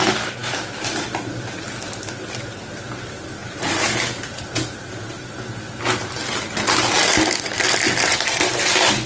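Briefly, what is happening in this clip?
Plastic instant-noodle packaging crinkling and crackling as it is handled and opened, in irregular bursts.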